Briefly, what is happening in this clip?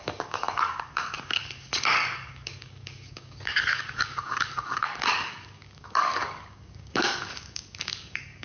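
Plastic crinkling and tearing as piping bags and plastic containers are handled and opened, in irregular stretches of rustling.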